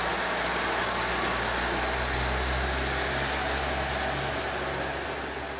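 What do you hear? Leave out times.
KiHa 40-series diesel railcar pulling into a station, its diesel engine running over wheel-on-rail noise.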